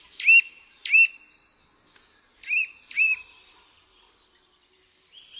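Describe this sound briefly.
Eurasian nuthatch calling.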